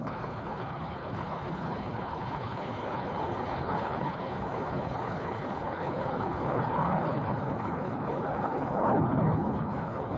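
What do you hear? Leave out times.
Jet engines of a departing Boeing 767-300ER airliner on climb-out, a deep rumble that swells and fades in waves.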